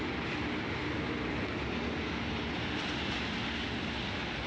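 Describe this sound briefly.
A freight train hauled by two diesel locomotives passing close by: the locomotives' engines running as they come up and go past.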